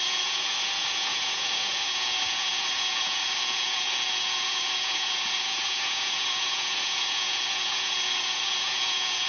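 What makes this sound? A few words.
electric motor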